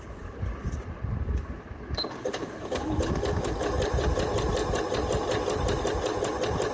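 Electric sewing machine with a zigzag foot stitching a rolled zigzag hem along a saree edge. A short beep comes about two seconds in, then the machine runs fast but short of full speed, with a rapid, even clicking of the needle over a steady hum.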